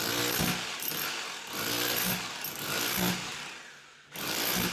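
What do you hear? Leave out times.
Handheld electric power tool working in stop-start bursts against the foot of a brick wall, hacking off the old plaster.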